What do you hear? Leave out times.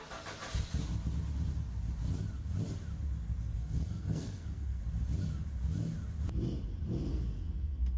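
Dodge Ram D150 pickup engine started.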